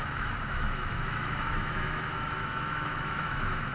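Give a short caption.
A steady motor drone with a low hum.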